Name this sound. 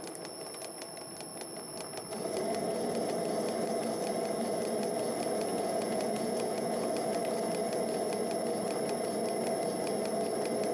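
lathe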